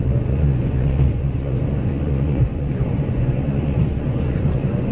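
Running noise inside the cabin of a Taiwan Railways DR2800 diesel multiple unit: a steady low drone from the underfloor diesel engine and the wheels on the track, with a few short knocks.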